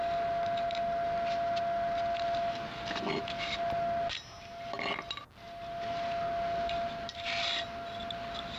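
Steel bicycle chain links clinking and scraping against a flat steel bike multi-tool as they are handled, with one sharp metallic click about halfway through. A steady faint high tone hums underneath and drops out briefly after the click.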